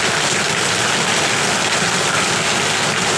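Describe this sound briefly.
Heavy rain pouring and splashing onto wet ground: a steady, dense hiss with individual drops pattering through it.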